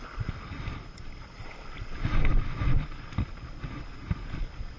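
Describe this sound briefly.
Wind buffeting the camera microphone in repeated gusts, with a steady background hiss of lake water lapping at the shoreline.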